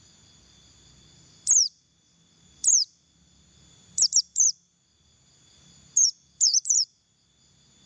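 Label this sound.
white-eye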